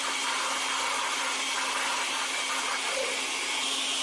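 Countertop blender running steadily, with a constant motor hum, as it purées cooked vegetables and their cooking water into a green cream soup.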